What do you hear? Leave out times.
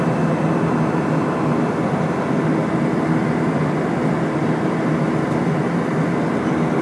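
Steady cabin noise inside an Airbus A320 in descent: the rush of airflow and the drone of its jet engines, with steady low hums.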